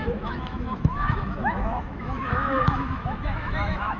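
Players' distant shouts and calls during a football match on an outdoor artificial pitch, with two sharp thuds of the ball being struck, a lighter one about a second in and a louder one near three seconds.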